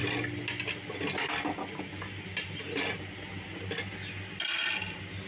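A steel ladle clinks and scrapes against an aluminium pressure cooker while beetroot slices are dropped in and stirred through the meat masala. These are scattered light knocks, with one louder scrape near the end.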